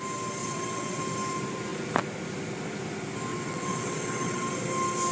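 Automatic car wash machinery running: a steady wash of spraying water and cloth curtain strips sweeping over a foam-covered car, with a thin high whine that comes and goes and one sharp knock about one and a half seconds in.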